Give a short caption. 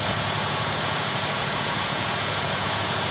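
Power tool spinning a brass wire wheel, a steady hiss with a faint motor hum as a small rusty bolt is held against it and scrubbed clean.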